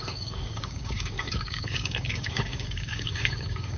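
A young dog lapping and slurping at a bowl of water, making quick wet clicks throughout, over a low steady rumble.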